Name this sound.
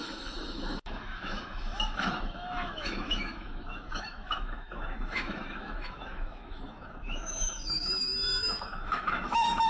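train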